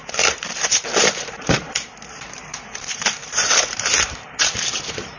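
Plastic parcel wrapping being torn open and crinkled by hand: irregular crackles, rustles and sharp clicks.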